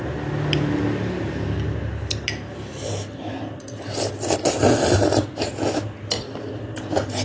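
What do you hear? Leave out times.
Eating sounds at close range: a spoon scraping and clicking against a ceramic bowl and a sauce dish.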